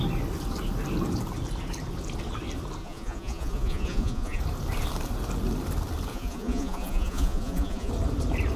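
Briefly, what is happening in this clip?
Red-whiskered bulbuls bathing in a shallow pond, splashing water, with short high bird chirps scattered throughout.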